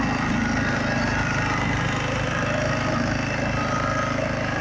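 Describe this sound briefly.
Two-wheel walk-behind tractor engine running steadily under load, driving its rear rotary tiller through the soil.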